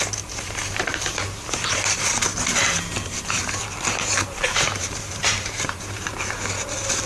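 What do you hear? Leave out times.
A sheet of paper being creased and folded by hand, rustling and crinkling in irregular soft crackles.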